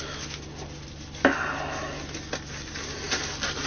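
Disposable gloves being pulled onto the hands: soft rustling and small clicks, with one sharper snap about one and a half seconds in, over a faint steady hum.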